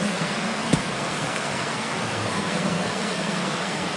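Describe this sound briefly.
Steady rush of a river running over rocks.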